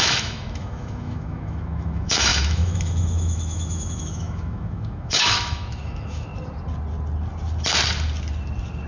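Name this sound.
BB pistol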